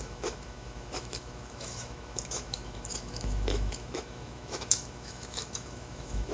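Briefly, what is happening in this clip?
Close-miked eating by hand: chewing and wet mouth clicks and crackles as a mouthful of rice with stink bean and mushroom sambal is eaten, with light clinks of fingers or food against the plate. A low hum comes and goes underneath.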